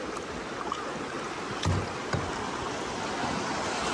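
Shallow river rapids rushing steadily around a kayak. A sharp knock comes a little under two seconds in, and a smaller one about half a second later.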